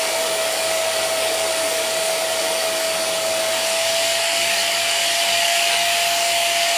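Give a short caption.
Vacuum cleaner running steadily over carpet: a constant motor whine over rushing air.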